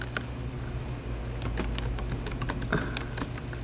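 Typing on a computer keyboard: irregular key clicks, with a few sharper taps about three seconds in.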